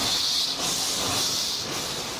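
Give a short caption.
Narrow-gauge steam locomotive Mh.6 hissing loudly as steam blows from its cylinder drain cocks while it starts away.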